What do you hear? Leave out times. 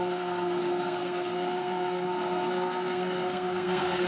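Claas Jaguar 840 forage harvester chopping maize and blowing it into a trailer, with the tractor running alongside: a steady high whine over machine noise.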